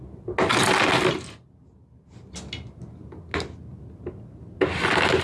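Philips canister vacuum cleaner worked from its top buttons: two short whirring bursts, about a second each, with a few button clicks between them.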